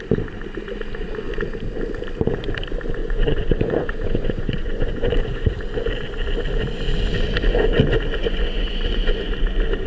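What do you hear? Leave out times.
Earthquake rumble heard underwater: a continuous deep roar of the shaking seabed and water, with rattling and knocking from vibrating rock.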